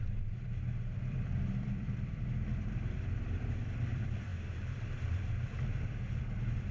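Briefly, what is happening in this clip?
2012 Harley-Davidson Ultra Limited's 103-cubic-inch Twin Cam V-twin, fitted with an Andrews 57H cam and true dual exhaust, running at cruising speed, its note rising and falling a little with the throttle. Wind rushes over the microphone.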